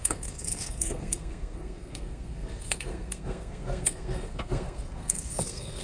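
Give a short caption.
Hand pressing and rubbing an inspection sticker onto the inside of a curved windshield: scattered small clicks and taps of fingers and sticker film against the glass and dashboard.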